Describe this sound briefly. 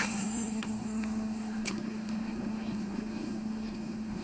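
Steady low hum of a fishing boat's motor.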